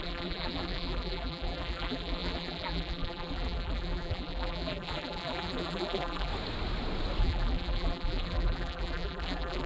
Water Acoustic, Consumers slope block
福建省 (Fujian), Mainland - Taiwan Border